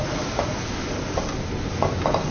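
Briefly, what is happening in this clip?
Thick seafood sauce sizzling in a pan over a gas flame, with short scrapes and taps of a wooden spatula against the metal scattered through it.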